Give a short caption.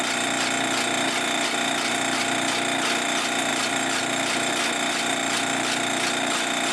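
Metal lathe running with a boring bar taking a taper cut across a spinning 16-inch-diameter wooden block: a steady cutting hiss over the lathe's motor and gear whine, with a faint slow regular pulse underneath.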